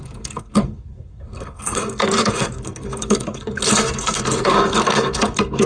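A key being turned in the lock of a Hermes 3000 typewriter case, with the other keys on its ring jangling and clinking against the metal lock plate. A few single clicks come first, then from about two seconds in a busy run of rattling clinks as the key is turned to unlock the case.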